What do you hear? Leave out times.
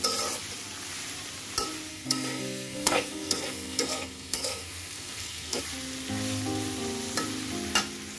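Prawns with onion and green chillies sizzling in hot oil in a black wok, while a metal spatula stirs them with irregular scrapes and knocks against the pan.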